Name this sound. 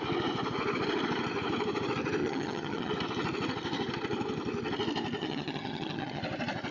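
lawn mower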